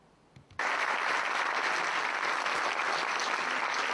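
Audience applauding, starting suddenly just under a second in and going on as loud, dense clapping.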